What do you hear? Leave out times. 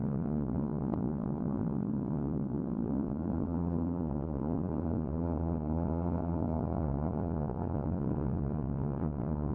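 Yamaha Y15ZR motorcycle's 150 cc single-cylinder engine running steadily while riding, its pitch rising and falling gently as the speed changes.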